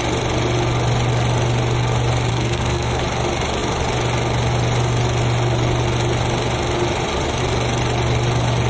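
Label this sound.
film transfer noise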